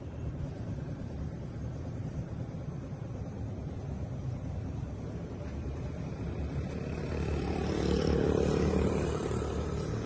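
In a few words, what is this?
mower engine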